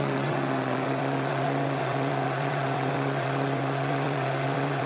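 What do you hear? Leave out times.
A 2008 Honda CBR600RR's inline-four engine, fitted with a Two Brothers Racing aftermarket exhaust, idling steadily just after being started.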